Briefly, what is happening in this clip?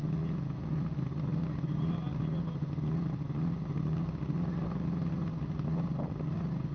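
Formula Student race car engine running during a static noise test.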